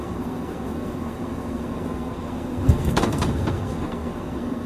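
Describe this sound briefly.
Steady hum inside a passenger car of the Hokutosei sleeper express while it stands at a signal.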